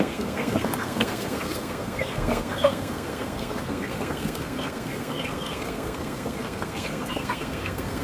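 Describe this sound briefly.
A flock of young ducks and chickens calling as they crowd in to feed: many short high peeps and clucks throughout.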